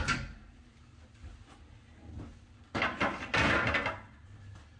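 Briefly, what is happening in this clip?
Wooden closet door trim being pried and knocked off its frame with a hand tool, held by rusty nails: a run of knocks, creaks and thuds.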